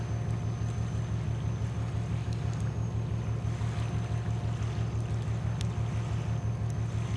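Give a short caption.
A boat's diesel engine running steadily: a low drone with a fast, even pulse, with a little wind noise over it.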